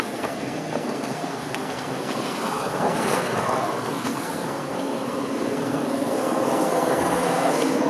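A motor vehicle's engine running in the background, growing gradually louder.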